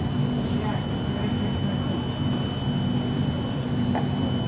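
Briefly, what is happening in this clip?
Steady hum of a metro train standing at an underground station with its doors open: air-conditioning and equipment running, with a faint high steady whine throughout.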